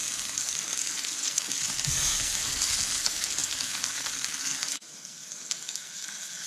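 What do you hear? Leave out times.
Sea scallops searing in hot oil in a frying pan, a steady sizzle.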